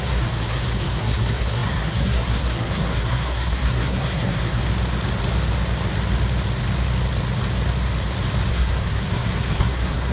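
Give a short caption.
Avro Lancaster's four Rolls-Royce Merlin V12 piston engines running steadily at low power, a loud, even, low drone with the propellers turning.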